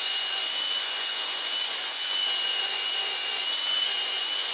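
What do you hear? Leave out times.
Handheld rotary tool with a small grinding disc running at speed and grinding the edge of a steel saw-blade knife blade: a steady high whine over a grinding hiss.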